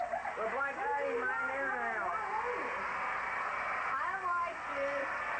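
People talking and laughing indistinctly over a steady hiss.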